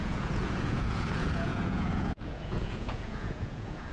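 Street traffic noise: a steady hum of passing vehicles that breaks off abruptly about two and a half seconds in, followed by quieter street noise.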